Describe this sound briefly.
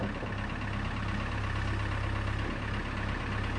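Diesel engine of a telehandler running steadily at idle.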